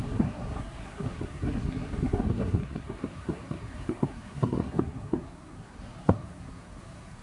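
Aerial fireworks shells bursting at a distance: a dense run of dull booms and crackle that thins out after about five seconds, then one sharp bang a little past six seconds in.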